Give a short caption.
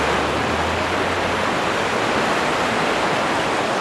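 Steady rush of water falling in a fountain cascade, an even noise that holds unchanged throughout.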